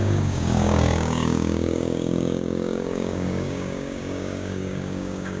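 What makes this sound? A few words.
car engine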